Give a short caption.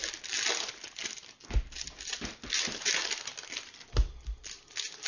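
Trading-card pack wrappers crinkling and rustling as they are handled, in an irregular crackly run.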